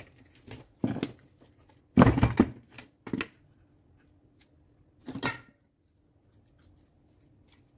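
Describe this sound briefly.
Scattered clicks, knocks and scrapes of plastic and metal parts being handled as the switch assembly is worked out of a Makita GA9020 angle grinder's rear handle housing.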